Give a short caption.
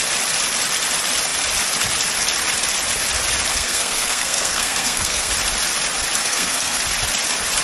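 A three-tiered waterfall about 72 m high, its water falling steadily into the plunge pool: an even, unbroken rushing hiss, bright and high.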